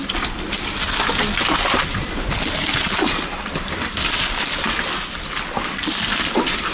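Water splashing and sloshing in uneven spurts, with many small irregular splatters.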